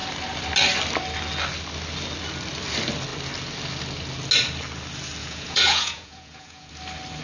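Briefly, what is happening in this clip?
Spatula scraping and knocking against a wok as a tuna, petai and basil stir-fry is tossed, about a dozen strokes over a steady sizzle.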